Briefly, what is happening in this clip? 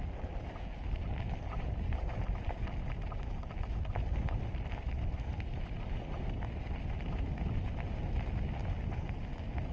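Mountain bike tyres rolling over a gravel trail: a steady crunching hiss, with two knocks from the bike over bumps.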